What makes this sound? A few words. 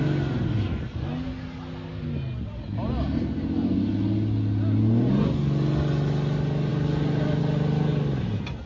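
car engine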